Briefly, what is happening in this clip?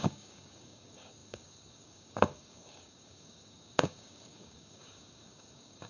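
Punch needle stabbing black yarn through fabric stretched taut in an embroidery hoop.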